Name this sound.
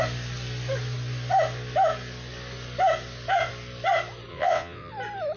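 dog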